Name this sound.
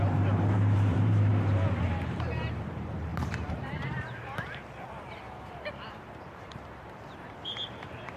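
vehicle engine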